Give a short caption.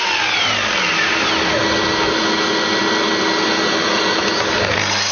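A sliding compound miter saw running and cutting small wooden blocks.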